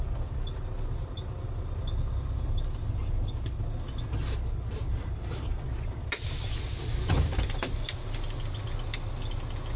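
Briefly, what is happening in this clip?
Tow truck engine running low and steady as the truck pulls forward.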